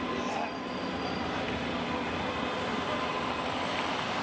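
Steady low rumble of idling and slow-moving vehicle engines on a city street, with no sudden events.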